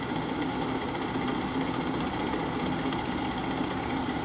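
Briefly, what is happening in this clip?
Drill press running steadily, its twist bit drilling through a small steel armor plate.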